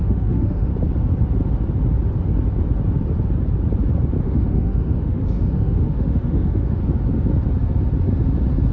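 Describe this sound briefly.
Car cruising at highway speed, heard from inside the cabin: a steady low rumble of tyre, road and engine noise.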